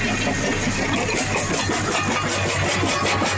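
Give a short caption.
Portable jaw crusher plant running steadily: its Perkins diesel engine gives a constant low hum under dense mechanical noise from the crusher and conveyor.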